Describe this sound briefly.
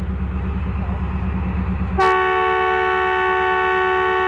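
ZCU-30 diesel-electric locomotive's engine running with a low, steady note.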